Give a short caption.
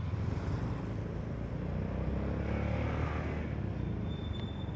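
Honda Forza 300 scooter on the move.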